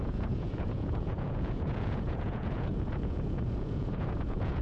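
Steady rush of wind buffeting the microphone on a motorcycle travelling at about 70 km/h.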